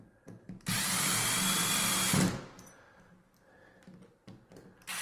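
Cordless power driver spinning the screw of a 3/16-inch drywall toggle bolt in two short runs: one of about a second and a half starting just over half a second in, and another starting near the end, with a slight rise in pitch in the first run.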